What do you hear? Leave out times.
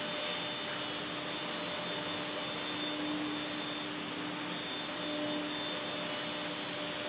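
Industrial machinery running steadily: a constant hum with a whining note over a bed of noise.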